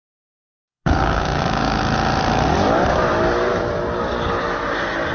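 After about a second of silence, an Audi RS6 C7's twin-turbo V8 and a big-turbo VW Golf Mk3 launch hard at full throttle, with tyre squeal as the Audi spins its wheels for grip. The engine pitch climbs and dips about one and a half seconds in, then holds high.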